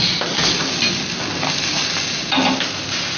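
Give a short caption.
Steady sizzle of a whole lamb grilling over wood embers, with a couple of short scrapes of a metal tool against the grill and embers.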